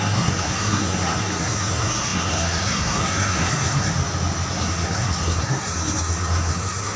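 Steady outdoor background din with a constant low hum underneath.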